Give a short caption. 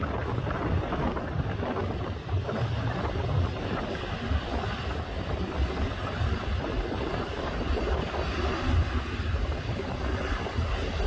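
Wind buffeting the phone's microphone: a loud, steady rushing noise with a fluttering low rumble.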